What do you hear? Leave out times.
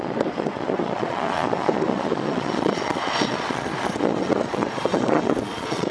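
Electric ducted fans of a radio-controlled A-10 model jet in flight: a steady rushing hiss with a thin high whine.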